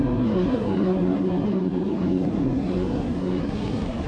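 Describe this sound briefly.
Outboard motor pushing a small Osprey boat along at speed, a steady drone under the rush of wind and water.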